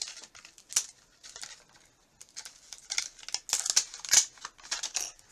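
Thin plastic wrapping crinkling and crackling as it is pulled open by hand, with scattered sharp clicks from the plastic capsule. There is a single click about a second in, and the handling is busiest in the second half.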